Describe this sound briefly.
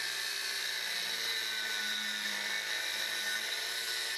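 Angle grinder with a cutting disc running continuously, cutting through a steel spacer ring and bearing race on a front wheel hub. Its whine sags and recovers in pitch several times as the disc is pressed into the cut.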